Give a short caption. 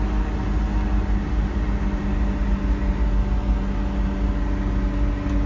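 A car's engine and road rumble heard from inside the cabin while driving.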